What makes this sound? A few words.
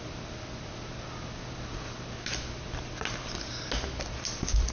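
card pack wrapper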